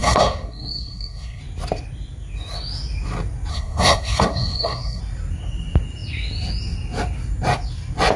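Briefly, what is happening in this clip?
Large kitchen knife chopping through young jackfruit onto a wooden cutting board.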